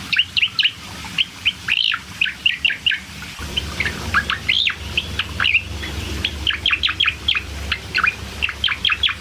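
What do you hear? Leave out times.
Cucak koreng singing: rapid runs of short, sharp chirping notes, each sweeping down in pitch, broken by brief pauses, over a faint steady low hum.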